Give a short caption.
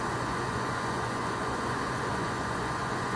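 Steady background hiss with a faint hum and a thin steady tone, level and unchanging throughout; no brush strokes or other distinct events stand out.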